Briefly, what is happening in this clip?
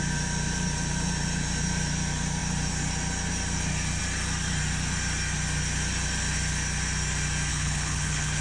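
Large band sawmill running steadily.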